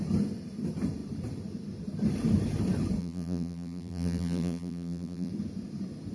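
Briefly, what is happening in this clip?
Airliner taxiing, heard from inside the passenger cabin: a steady low rumble of jet engines and wheels rolling over the pavement, swelling and easing unevenly.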